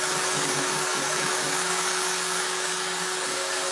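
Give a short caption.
CNC engraving spindle running at high speed while its bit cuts lettering into a plastic sheet: a steady whine over a wide hiss, with a rough, fluctuating cutting noise underneath.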